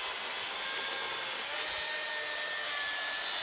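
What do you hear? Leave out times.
Makita UC4051A electric chainsaw (14.5-amp motor, 16-inch bar) starting up and cutting crosswise through a frozen birch log. The motor whine is loud and steady, with its pitch sagging and recovering several times as the chain bites under load.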